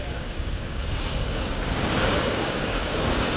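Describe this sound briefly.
Ocean surf washing onto a sand beach, swelling a few times, with wind buffeting the microphone.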